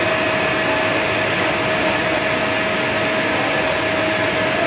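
Steady rushing noise of running turbine or blower machinery around a parked aircraft, with a high whine held on one pitch throughout.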